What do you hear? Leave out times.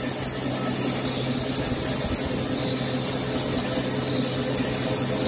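Vertical CNC lathe rough-turning a forged steel ring, with coolant spraying onto the cut.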